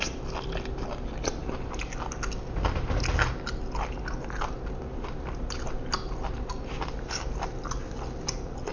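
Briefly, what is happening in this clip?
Close-miked chewing and biting of steak and asparagus: irregular wet mouth clicks and soft crunches.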